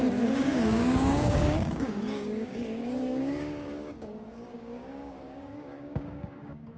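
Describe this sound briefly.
Drag-race car's engine revving hard.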